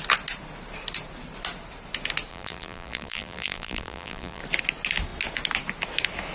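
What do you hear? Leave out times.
Disposable cup crackling and clicking as it is gripped and handled.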